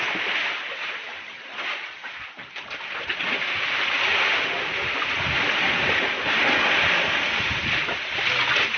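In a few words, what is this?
sea waves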